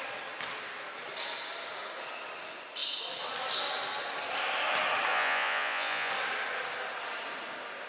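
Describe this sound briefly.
Basketball game sounds in a large hall with reverberation.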